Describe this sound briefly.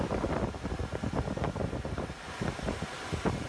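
Steady cockpit noise inside a KC-135 tanker on the ground: the rush of its jet engines and air-conditioning, with uneven rumbling and knocks throughout.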